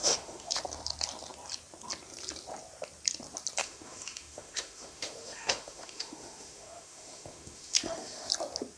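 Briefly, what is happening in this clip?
Close-up, wet chewing of a handful of rice and bitter gourd curry eaten by hand.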